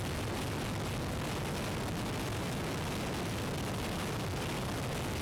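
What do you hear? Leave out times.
Motorcycle riding at a steady cruising speed: constant wind rush on the microphone mixed with the bike's engine and road noise. The sound is loud and unchanging, heaviest in the low end.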